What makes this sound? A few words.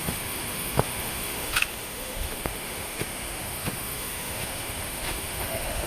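footsteps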